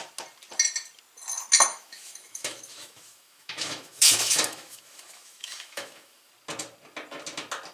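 Screws and metal parts of a washer's cover being handled and set in place: scattered light clicks and metallic clinks, a couple with a short ring about one and two seconds in.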